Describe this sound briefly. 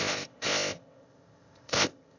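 Hand ratchet wrench worked in short strokes on a bolt: about eight quick bursts of clicking, irregularly spaced.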